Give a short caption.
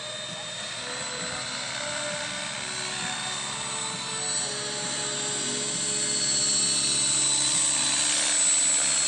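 Radio-controlled scale MD 500 model helicopter flying past, with the high steady whine of its motor and rotors.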